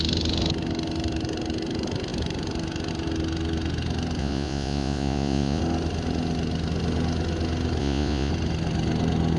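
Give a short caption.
Wacker vibratory plate compactor running steadily as it is walked over loose gravel, its engine and vibrating plate packing the gravel down.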